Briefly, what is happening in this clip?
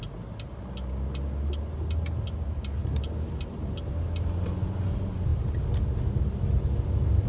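Rain heard from inside a car: raindrops ticking sharply and irregularly on the windshield over a low engine and road rumble.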